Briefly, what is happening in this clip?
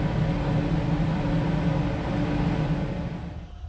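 Railway train noise: a steady rumble as the sleeping car rolls into the station.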